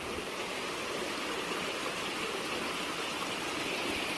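Small rocky forest stream cascading over stones: a steady splashing rush of water.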